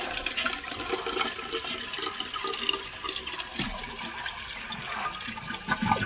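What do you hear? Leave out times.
A toilet flushing.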